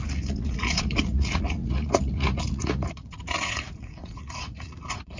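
Close-up crunching and chewing as a sugar-coated fried Korean corn dog is bitten, with many crisp crackles of the batter. About two and a half seconds in, the crunching gives way to quieter chewing.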